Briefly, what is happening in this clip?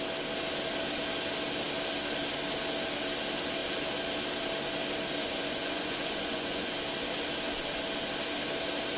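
12 V diesel air heater running.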